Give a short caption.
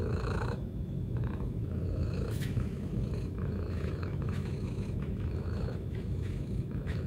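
Tabby cat purring steadily, a low continuous rumble.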